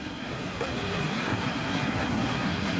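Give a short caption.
DB Class 151 electric locomotive running light past at speed: wheels rumbling over the rails with a steady high whine above.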